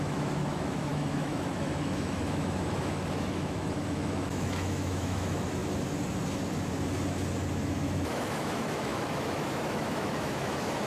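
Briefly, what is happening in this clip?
Poultry processing line machinery running: a steady mechanical hum with a rushing noise.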